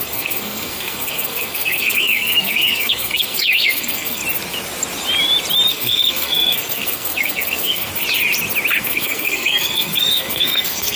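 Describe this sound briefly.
Birdsong.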